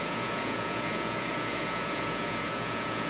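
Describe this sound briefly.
Steady drone of running air-conditioning machinery, with a steady high whine over a low hum.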